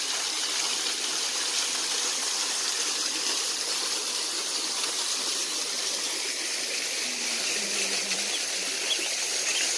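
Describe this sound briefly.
Small waterfall splashing down a rock face.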